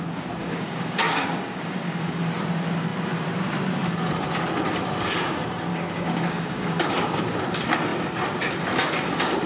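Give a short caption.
High-reach demolition excavator's diesel engine running under load with a steady drone, while its demolition jaws crush and tear the sheet-steel silo wall in irregular metallic crunches, creaks and clanks.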